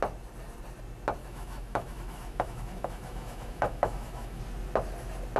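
A stylus tapping and sliding on a touchscreen board as a word is handwritten: about a dozen short, sharp taps at an irregular pace.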